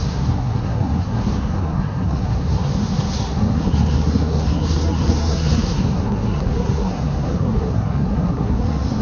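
Open marsh ambience: a steady low rumble with a faint hum under it, and a few faint, short bird calls about one and a half to four seconds in.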